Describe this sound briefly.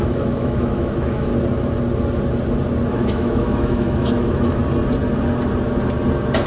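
Clothes dryer running with its exhaust duct disconnected: a steady blower-motor hum with air rushing out of the outlet, pushing great air. This shows the machine itself is fine and the trouble was a clog in the vent.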